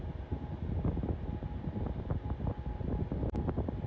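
Loud, gusty low rumble of wind buffeting the microphone, rising and falling irregularly, with a brief dropout about three and a half seconds in.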